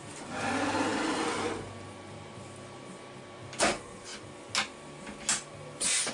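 CNC milling machine's power drawbar running for about a second, a short mechanical whirr, during a tool change. Then several sharp clicks and knocks from the tool holder being handled, with a brief burst of noise after the third.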